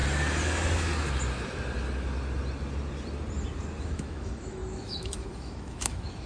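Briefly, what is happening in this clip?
A car passing on the street.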